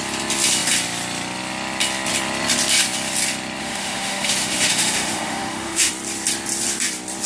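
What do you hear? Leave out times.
Backpack brush cutter's small engine running at cutting speed, its pitch wavering up and down as the cutting head swings through grass and weeds, with many sharp ticks and snaps as it strikes vegetation.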